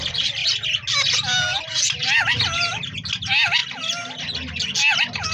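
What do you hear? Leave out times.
Rose-ringed parakeet calling: a dense run of quick chirps and arched rising-and-falling whistled notes.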